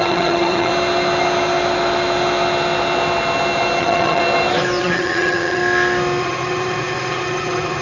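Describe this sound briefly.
CNC router spindle running with a steady whine while its bit cuts the finishing pass on a wooden relief carving.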